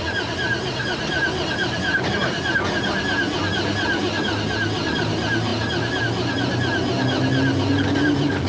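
MG Metro 6R4's V6 engine being cranked on its starter, a rhythmic mechanical whirr at about four beats a second, the engine ailing with the failure that struck the works Metros. A lower steady hum comes in about seven seconds in.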